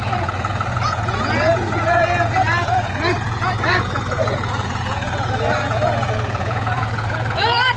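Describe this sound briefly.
A John Deere tractor's diesel engine running at a steady low drone, with several onlookers talking and calling out over it.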